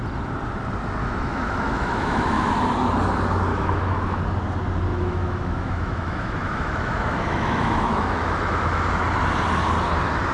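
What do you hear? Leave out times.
Wind rumbling on the microphone of a moving e-bike.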